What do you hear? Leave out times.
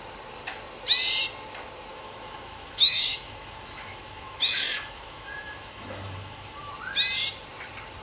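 Caged songbirds calling.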